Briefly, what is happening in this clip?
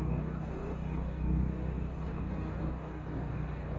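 Honda H'ness CB350's single-cylinder engine running under way.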